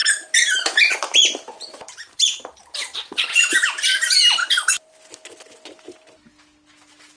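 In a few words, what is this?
woman shrieking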